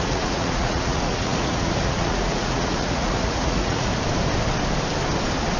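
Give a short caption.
A steady, unchanging hiss of noise like heavy rain or a waterfall, a water-themed texture in a sound-sculpture composition.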